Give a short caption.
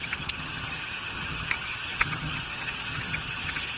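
Bicycle tyres hissing steadily on wet asphalt, with scattered sharp ticks of raindrops hitting the camera and a low wind rumble on the microphone.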